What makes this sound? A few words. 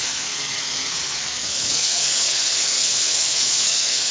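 hiss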